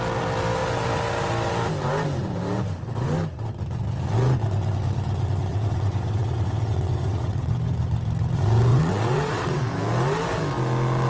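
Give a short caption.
Mega truck engines revving hard under load in a tug of war.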